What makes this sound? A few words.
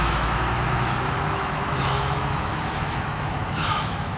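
breathing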